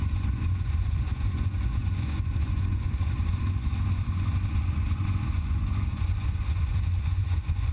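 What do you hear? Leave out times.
Cruiser motorcycle engine running at a steady riding speed, heard from on the bike with heavy wind noise on the microphone as a constant low rumble.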